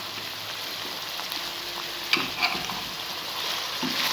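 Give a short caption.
Chicken and peas frying in ghee in an aluminium pan, sizzling steadily while a slotted spatula stirs and scrapes them.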